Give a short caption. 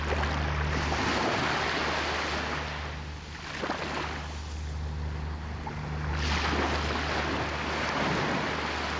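Small sea waves washing up a sandy beach and drawing back.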